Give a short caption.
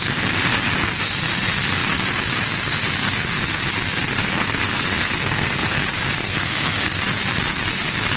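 Refrigerant hissing steadily out of the compressor through the gauge manifold's charging hose as the system is emptied down to zero pressure.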